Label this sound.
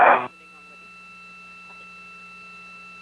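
radio voice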